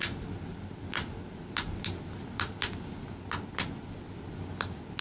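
Silicone pop-it fidget toy having its bubbles pressed one at a time, giving about ten sharp pops at an uneven pace.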